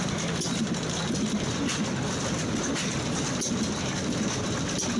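Large early-1900s La Fourmi stationary gas engine, built by Van Eecke-Gheysens of Courtrai, Belgium, running steadily with a dense mechanical clatter and faint knocks roughly once a second.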